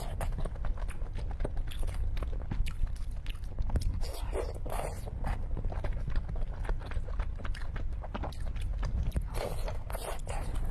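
Close-miked eating sounds: wet chewing and smacking with many small clicks and crackles as braised pork belly is eaten. There are louder bites at the start, around four and a half seconds in, and near the end, when a whole braised egg is bitten.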